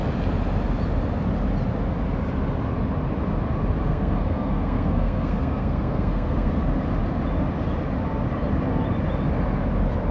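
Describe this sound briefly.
Steady low rumble of a large container ship and its escort tug moving past at close range.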